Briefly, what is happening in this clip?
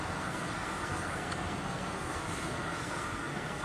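Car driving along a snow-packed road: steady engine and tyre noise at an even level, with a few faint clicks.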